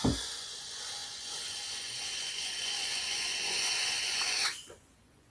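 A steady hiss lasting about five seconds, growing slowly louder before stopping suddenly, with two soft low thumps just after it begins.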